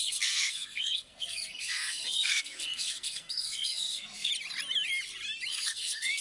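Many caged pet birds calling at once: a dense, overlapping chorus of high chirps and squawks that carries on throughout.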